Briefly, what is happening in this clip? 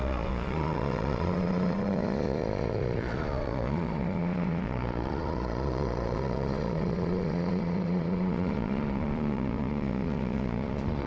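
MAN LE280B 4x4 truck's diesel engine running on the move, with road noise.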